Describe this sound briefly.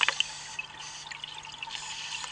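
Scuba diver breathing through a regulator underwater.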